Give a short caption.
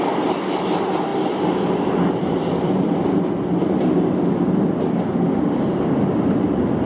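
CTA 5000-series 'L' train running at close range along an elevated platform, with a steady rumble of motors and wheels on the rails.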